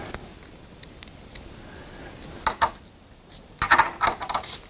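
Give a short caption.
Small steel hardware (flat washers, lock washers and nuts) clinking and jingling in the hand and on the bench as it is fitted onto a bench vise's mounting bolts, with irregular clicks, scrapes and a few louder knocks.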